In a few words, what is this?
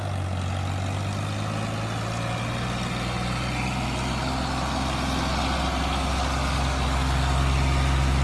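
tractor engine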